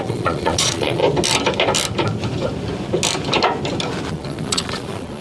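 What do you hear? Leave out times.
Ratcheting wrench clicking in quick, irregular runs of strokes as a suspension nut is tightened by hand.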